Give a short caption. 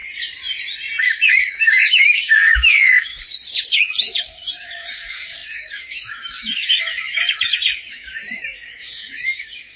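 Small wild songbirds chirping and trilling throughout.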